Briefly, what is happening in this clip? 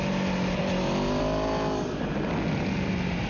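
Aprilia Tuono motorcycle engine revving hard while riding, its pitch climbing under acceleration and dropping back again and again through the bends.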